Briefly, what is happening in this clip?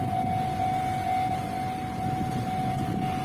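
Enoshima Electric Railway level-crossing warning alarm starting up and sounding one steady tone as the barriers lower, over the low noise of passing road traffic and wind.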